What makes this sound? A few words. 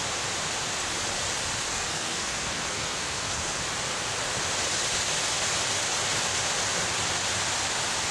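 outdoor ambience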